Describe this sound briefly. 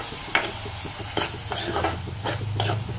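A spoon stirring and scraping chopped tomatoes and spices frying in oil in a kadhai, with repeated clicks and scrapes of the spoon against the pan, over a steady low hum. This is the masala being roasted (bhuna).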